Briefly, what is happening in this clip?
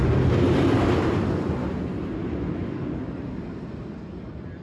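Steel Vengeance, a Rocky Mountain Construction steel-and-wood hybrid roller coaster, with its train passing close overhead on the steel track.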